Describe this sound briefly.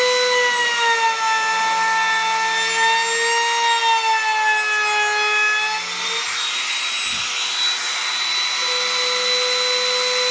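Makita compact trim router running and cutting into a pine board, its steady high whine dipping in pitch and recovering again and again as the bit takes and releases load.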